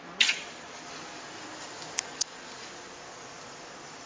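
A hot glass marble, wrapped in wire, plunged into a bowl of cold water: a brief loud hiss about half a second in as the glass is quenched so that it cracks inside. Two sharp ticks follow a little after two seconds, over a steady faint hiss.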